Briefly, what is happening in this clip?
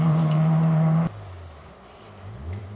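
Rally car engines at full throttle on a gravel stage.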